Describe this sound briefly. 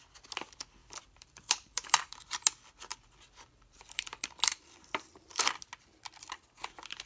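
Clear plastic packaging bag crinkling in irregular bursts of crackles as hands pull it open.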